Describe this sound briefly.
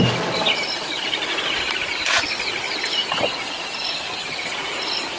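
Bush ambience: many birds chirping and calling steadily.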